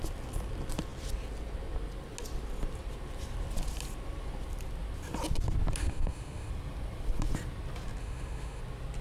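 Scattered light clicks and taps of things being handled and moved about, with a few heavier low thumps about halfway through and again near the end.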